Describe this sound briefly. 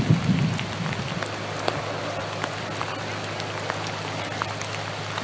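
Light rain pattering, with scattered drops ticking irregularly close to the microphone over a faint steady low hum.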